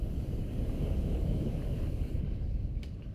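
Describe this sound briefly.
Mountain bike descending fast on a dirt singletrack.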